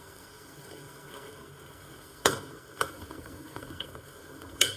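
Chicken pieces sizzling in a tomato-and-chilli masala in a metal pot, with a metal spatula stirring and knocking against the pot a few times, sharpest about two and a half and four and a half seconds in.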